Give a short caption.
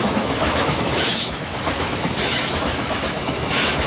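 JR Freight EH500 electric locomotive and its long rake of container wagons rolling past at a level crossing while accelerating, the wheels clattering steadily over the rail joints.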